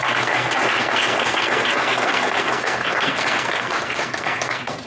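Audience applauding at the end of a talk: many hands clapping together, stopping near the end.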